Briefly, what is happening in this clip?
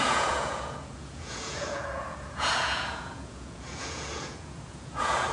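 A woman breathing in time with her crunches.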